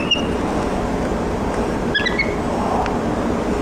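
Black-capped capuchin monkey giving short, high-pitched chirps in two brief clusters, a few quick chirps right at the start and another few about two seconds in.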